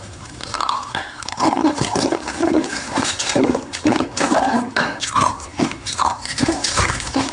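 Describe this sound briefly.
Clear ice cubes crunched between the teeth, a fast run of crisp crunches.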